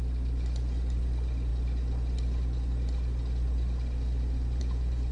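Steady low electrical hum from the recording setup, with a few faint clicks of a computer mouse.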